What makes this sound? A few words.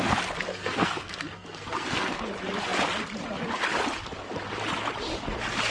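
water sloshing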